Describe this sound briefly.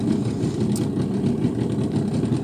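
Small boat motor running steadily, a constant low drone with no change in speed.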